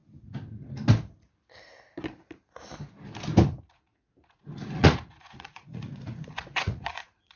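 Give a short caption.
Plastic Rubik's cube being turned by hand, its layers clicking and clacking.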